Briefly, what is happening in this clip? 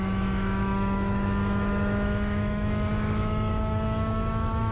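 NB Mazda Miata's four-cylinder engine at full throttle, heard from inside the cabin.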